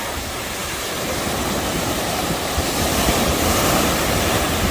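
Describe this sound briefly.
Ocean surf breaking and washing up the beach, with wind buffeting the microphone.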